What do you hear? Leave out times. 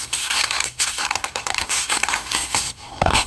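Paper pages of a picture book being turned and pressed flat, rustling and crackling.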